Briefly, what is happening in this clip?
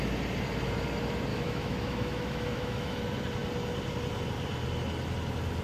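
Heavy diesel trucks and other traffic on the road, engines running steadily with tyre noise.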